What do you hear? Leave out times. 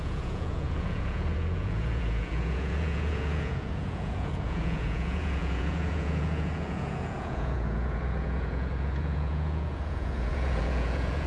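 Heavy diesel semi-trucks running and pulling through an intersection amid passing road traffic, with a deep, steady engine rumble.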